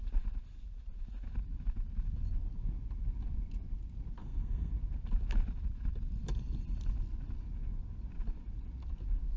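Wind rumbling on the camera microphone while a kayak drifts on choppy water. Small water slaps and knocks come against the plastic hull, with one louder knock about five and a half seconds in.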